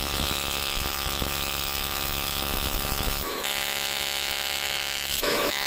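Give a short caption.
AC TIG welding arc on an aluminium casting, a steady electric buzz.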